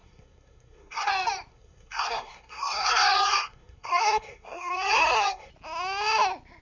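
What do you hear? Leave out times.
Infant crying in a string of about seven wails.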